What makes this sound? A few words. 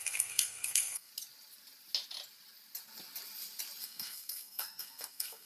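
spatula stirring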